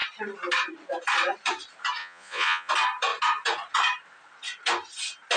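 Kitchenware being handled at a counter: dishes and cutlery clinking and knocking in quick, irregular strikes.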